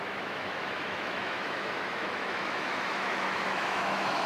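A large container ship passing close: a steady low hum from its machinery over a broad rushing wash, growing a little louder toward the end.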